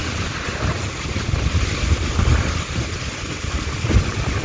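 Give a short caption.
Wind buffeting the microphone in gusts, over waves breaking and washing across rocks.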